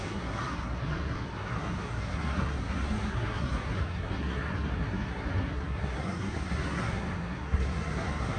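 Jet airliner engines running across the airfield: a steady low rumble with a rushing hiss above it, getting a little louder about two and a half seconds in.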